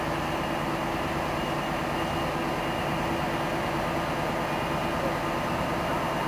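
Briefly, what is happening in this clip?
Heavy diesel engine running steadily at an even pitch: the power pack of the self-propelled modular transporter carrying the rail bridge span.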